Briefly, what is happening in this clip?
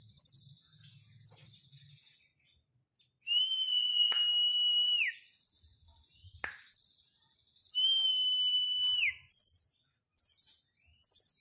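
Blue nuthatch calling.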